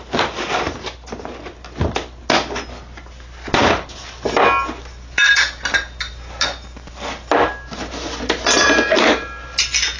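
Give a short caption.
Metal hole saw bits clinking and knocking together as they are handled. The knocks and clinks come irregularly throughout, and several ring briefly.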